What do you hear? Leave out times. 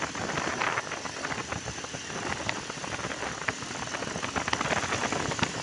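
A motorbike riding along a rough, patched road.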